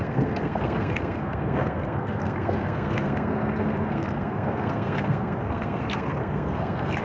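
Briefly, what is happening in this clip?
Water lapping and small splashes around an inflatable kayak moving on a river, over a steady wash of wind on the microphone and a low hum of highway traffic.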